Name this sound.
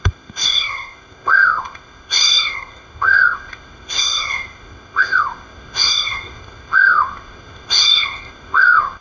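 kitten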